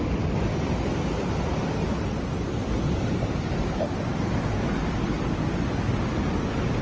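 Steady rushing of a small river's rapids, with water tumbling over rocks and a low weir.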